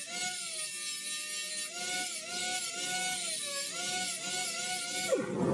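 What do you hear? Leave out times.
Hand-held pneumatic die grinder grinding the steel of a bandsaw blade: a steady air hiss with a whine that dips and recovers in pitch again and again as the wheel is pressed to the blade.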